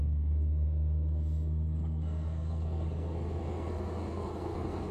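Scania R620's V8 diesel pulling hard under acceleration through a free-flowing open exhaust, heard from inside the cab: a loud, deep, steady drone that eases off a little about three seconds in.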